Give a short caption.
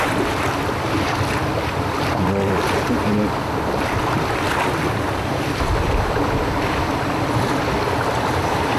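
Steady outdoor rushing noise of wind.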